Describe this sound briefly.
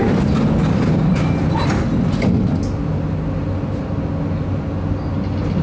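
Singapore MRT train doors closing.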